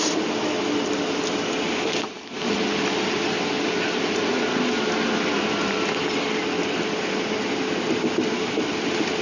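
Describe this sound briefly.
Laminating roller worked over resin-soaked fiberglass cloth: a soft wet squishing.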